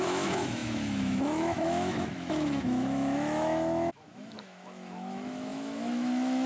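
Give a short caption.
Racing car engines revving hard through a cone slalom, their pitch climbing and dropping over and over with each run-up, gear change and lift.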